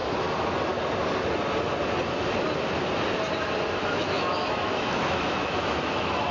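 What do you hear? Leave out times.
Tohoku Shinkansen Hayabusa train pulling out of the station and accelerating past the platform: a steady rush of wheel and running noise.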